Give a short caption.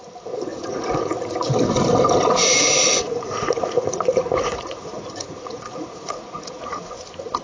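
Scuba diver breathing through a regulator, heard through an underwater camera housing.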